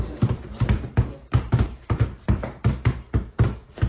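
Two basketballs being dribbled hard and fast on a bare concrete floor: a quick, uneven run of bounces, about four a second.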